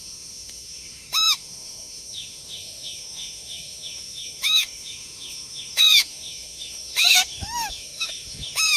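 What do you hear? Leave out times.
Alexandrine parakeets screeching.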